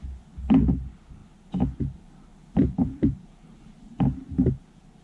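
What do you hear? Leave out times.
Hands patting and pressing flour onto an egg-washed fish fillet in a ceramic platter.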